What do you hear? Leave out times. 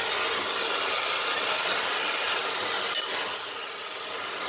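Mutton with freshly added grated beetroot, turnip and turnip greens sizzling in a hot pot as it is stirred with a metal spoon.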